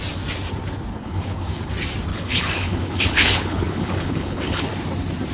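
Several short swishing rustles of movement during aikido practice, over a steady low rumble.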